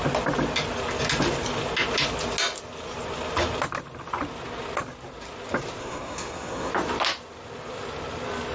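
Metal hand tools and parts clinking and knocking as they are handled, with sharper knocks about two seconds in and again near the end, over a faint steady hum.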